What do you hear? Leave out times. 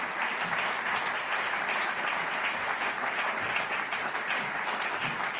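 Audience applauding steadily, the dense even clatter of many hands clapping.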